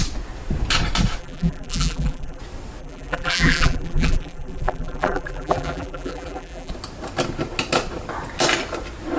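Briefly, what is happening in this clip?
Hard plastic and small metal parts of a Dexcom G6 sensor applicator clicking and clattering as it is pried apart with a small screwdriver and the pieces are set down on a desk. Irregular clicks and knocks.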